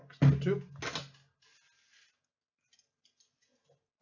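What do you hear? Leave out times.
A box of Donruss soccer trading cards being opened and its foil packs handled. Cardboard knocks a few times, and there are long stretches of crinkling and tearing of foil pack wrappers.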